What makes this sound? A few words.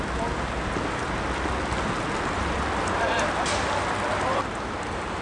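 players shouting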